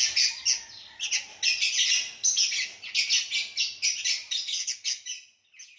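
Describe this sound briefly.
Young sooty-headed bulbuls, about five weeks old, chirping in quick, rapidly repeated high calls.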